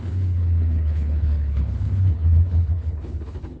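1968 Morris Minor 1000's 1098 cc A-series four-cylinder engine idling steadily with the choke pushed in, a low even drone that sounds well enough. It fades away near the end.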